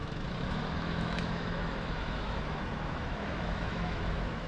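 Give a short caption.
Street ambience dominated by a motor vehicle running nearby: a steady low engine hum and rumble over general traffic noise, with a few faint ticks.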